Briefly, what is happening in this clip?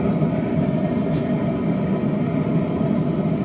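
Steady machine running noise, like a fan or motor, unchanging throughout.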